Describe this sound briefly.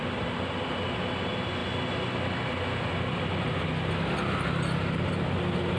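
Road traffic.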